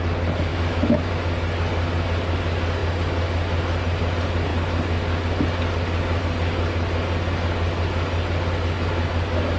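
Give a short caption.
Semi truck's diesel engine idling with a steady low hum, with a couple of faint knocks as the air hoses are handled and coupled.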